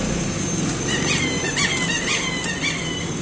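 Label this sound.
packing foam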